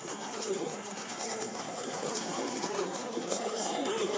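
Small electric motor and gear drive of a radio-controlled scale rock crawler running steadily with a fine, fast whirring as the truck climbs over rock.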